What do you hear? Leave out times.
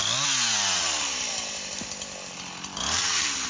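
Two-stroke chainsaw revved up and down in quick repeated blips, settling back to idle in between.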